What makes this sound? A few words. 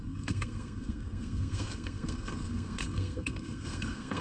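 knocks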